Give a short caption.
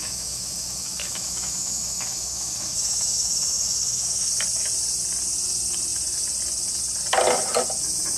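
Steady high-pitched insect chorus throughout. Over it, wooden marble-run clatter.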